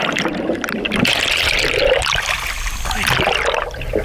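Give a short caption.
River water splashing and sloshing in irregular surges.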